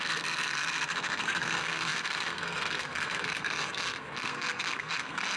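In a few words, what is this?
snowmobile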